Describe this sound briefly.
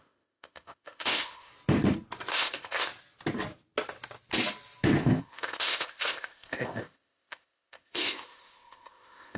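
Plastic clicks and clacks of a Nerf Rival Knockout blaster being handled, loaded and primed. The loading is fumbled because the clip's restrictor peg is still in place.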